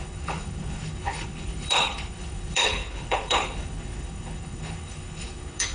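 Steel ball crank handle and fittings clinking against the shaft of a milling machine's table power feed as they are handled and fitted: three sharp metallic clinks a little under a second apart in the middle, with a few fainter taps, over a steady low hum.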